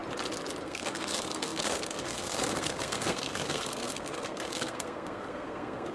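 A cheese slice's wrapper crinkling and rustling as it is peeled off. A quick run of crackles dies down about four and a half seconds in.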